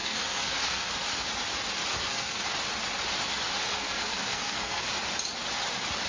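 A steady, even rushing hiss like static, swelling in just after the start.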